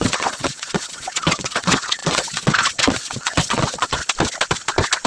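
Rapid, irregular clicks and light knocks, several a second, with one louder knock about two and a half seconds in.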